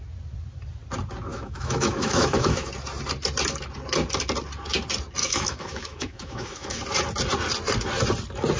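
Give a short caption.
Plastic toy packaging being handled and pulled apart: irregular crackling, crinkling and small clicks.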